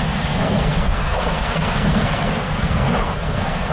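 Steady wind noise on the microphone, with waves washing in shallow sea water.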